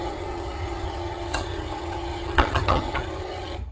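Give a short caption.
Breville Oracle BES980 espresso machine's pump running a blank shot, water pouring from the group head to rinse the shower screen and portafilter, with a steady hum and a few light clinks.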